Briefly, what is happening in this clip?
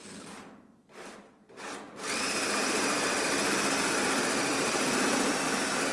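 Cordless drill driving a hole saw through a steel firewall panel. A few short bursts come as the cut starts.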